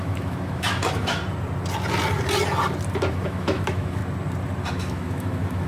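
Metal spoon stirring rice and chicken in water in an aluminium pot: the liquid sloshes, with a few light clinks of the spoon against the pot. A steady low hum runs underneath.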